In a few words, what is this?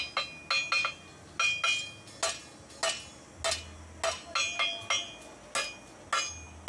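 hammer on anvil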